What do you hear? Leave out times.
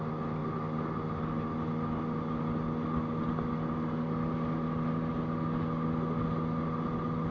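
Outboard motor driving a small open boat, running steadily at an unchanging pitch, heard from aboard.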